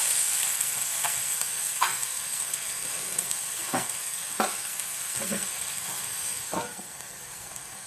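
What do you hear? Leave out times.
Onion, garlic and chopped tomato sizzling in a nonstick frying pan as they are stirred with a spatula, with repeated scrapes and taps against the pan.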